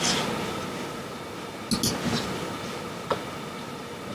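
A few faint computer clicks against near silence: one at the start, a quick pair about two seconds in, and a smaller tick a little later.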